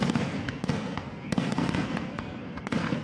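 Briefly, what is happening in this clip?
Aerial firework shells bursting in rapid volleys of bangs and crackle. A couple of single reports come first.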